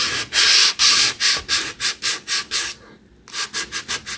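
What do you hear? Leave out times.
Sandpaper rubbed by hand along the grain of a wooden salad bowl's bare underside, lightly taking off paint and marker marks.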